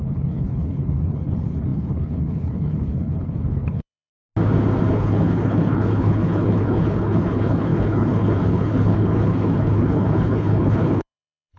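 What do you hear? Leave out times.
Car driving, engine and tyre noise heard from inside the cabin, broken by two brief silent cuts. In the tunnel the noise is louder.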